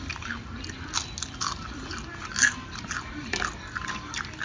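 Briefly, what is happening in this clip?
Close-miked chewing and biting of fried perch, with scattered sharp crunches and mouth clicks.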